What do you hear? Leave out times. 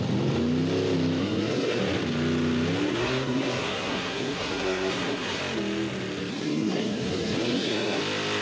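Ford pickup mega truck's engine pulling a weight-transfer sled.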